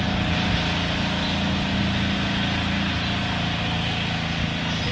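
John Deere 300 garden tractor with a 10 hp diesel engine running steadily as it drives away, growing slightly fainter.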